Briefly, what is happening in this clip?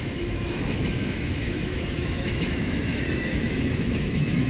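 Norfolk Southern double-stack container train's well cars rolling past, picking up speed: a steady loud rumble of steel wheels on rail.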